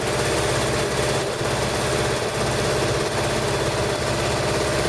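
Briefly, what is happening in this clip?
Boat engine running steadily at a constant speed, an even drone with a steady hum.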